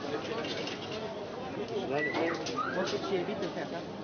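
Crowd chatter at an open-air market: many overlapping voices, with no single speaker clear. Just after the middle, two short high calls rise and fall in pitch above the babble.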